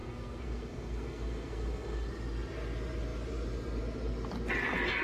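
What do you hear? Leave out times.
Steady low rumble and hum of shop background noise.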